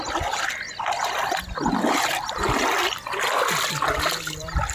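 Legs wading through shallow water, each stride sloshing and splashing, about once a second.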